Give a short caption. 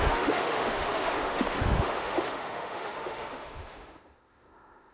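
Fast, shallow river water rushing and splashing around a canoe being paddled through a riffle, with scattered low thumps.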